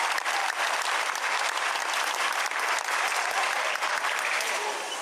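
Audience applauding, a dense crackle of many hands clapping that eases off a little near the end.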